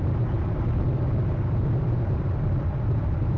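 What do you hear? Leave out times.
A loud, steady low rumble with a fainter hiss above it, unchanging throughout, with no distinct events.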